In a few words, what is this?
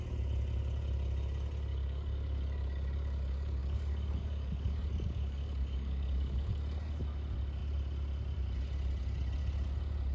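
car engine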